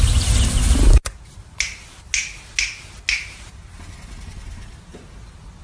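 A low rumble of outdoor noise that cuts off suddenly about a second in. Then four sharp clicks come about half a second apart, each with a brief falling ring, and faint quiet noise follows.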